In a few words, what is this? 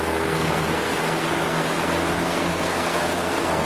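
outboard motor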